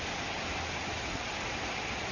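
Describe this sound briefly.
Steady rain falling on leafy trees and corrugated metal roofing, an even hiss.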